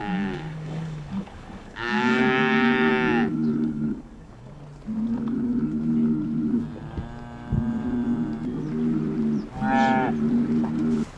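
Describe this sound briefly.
A herd of cattle mooing.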